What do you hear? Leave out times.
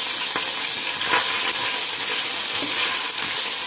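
Fresh curry leaves sizzling in hot oil in a stainless steel pan, a tempering for chutney.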